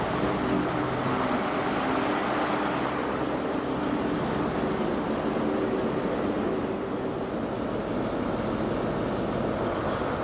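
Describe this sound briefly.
A ScotRail High Speed Train's class 43 diesel power car running beside the platform with a steady deep hum.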